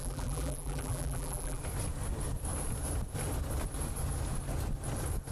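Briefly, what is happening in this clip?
Open Gypsy safari jeep driving along a rough dirt forest track: a heavy low rumble with constant irregular rattles and jolts as it bounces over the ruts.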